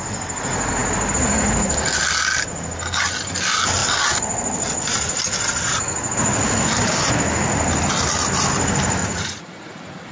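Steel hand trowel scraping and working wet cement against concrete and the foot of an iron railing post, in short gritty strokes a few seconds in and again later, over a steady background hiss. The scraping stops near the end.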